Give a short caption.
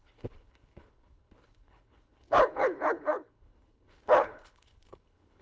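German Shepherd barking.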